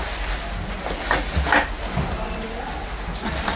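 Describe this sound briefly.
An 18-inch all-metal foot-operated paper perforation machine being worked while paper is handled and lined up on it. There is a series of sharp knocks and clacks from the machine.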